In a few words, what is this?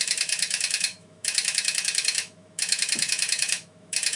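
pulse dialler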